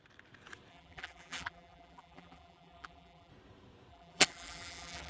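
A few light scrapes and clicks as a matchbox is handled, then a match struck sharply against the box about four seconds in, flaring with a hiss for about a second.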